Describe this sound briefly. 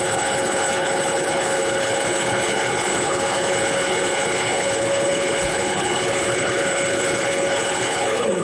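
DIY CNC lathe's spindle running, spinning a galvanized pipe tee in a three-jaw chuck while a 5 mm drill bores a hole for tapping.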